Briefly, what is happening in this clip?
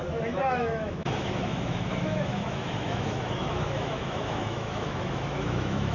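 Busy shop-street sound: people's voices talking close by, over a steady low rumble of road traffic and background noise.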